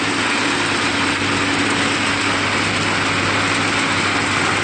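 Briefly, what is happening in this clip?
Crushed stone pouring and sliding out of a tipping dump truck bed, a steady rushing hiss like heavy rain.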